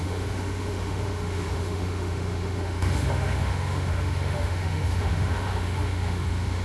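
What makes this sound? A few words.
car engine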